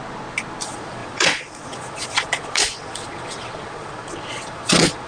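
A stack of stiff Bowman Chrome baseball trading cards being thumbed through and handled, giving scattered sharp card clicks and flicks. The three loudest come about one, two and a half and four and a half seconds in.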